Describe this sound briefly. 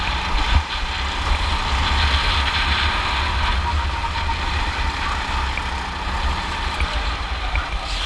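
Rental go-kart engine running hard, heard from the driver's seat with heavy wind rumble.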